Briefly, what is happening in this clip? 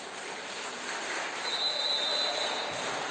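Echoing sports hall during a volleyball rally.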